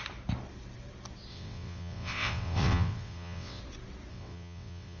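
Hand-handling noises as satin ribbon petals are picked up and worked onto a felt base: a few light clicks and rustles, then a single sharp thump a little before the middle.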